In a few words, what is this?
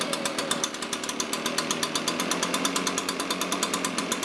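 leaf blower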